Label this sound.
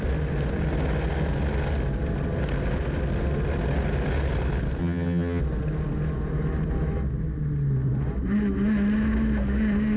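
car engine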